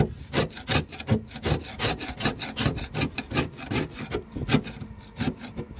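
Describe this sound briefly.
A hand scraper blade is pushed across a narrowboat's rusty steel roof, chipping off flaking paint and rust. The scraping comes in quick, repeated short strokes.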